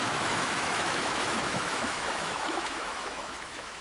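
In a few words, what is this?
noise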